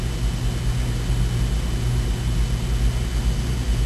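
Steady low hum of background room noise, with no other sound standing out.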